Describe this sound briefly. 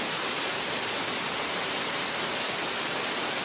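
Waterfall pouring into its pool: a steady, unbroken rush of falling water.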